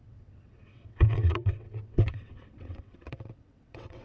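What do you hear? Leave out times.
Handling noise from a body-worn action camera being moved and turned.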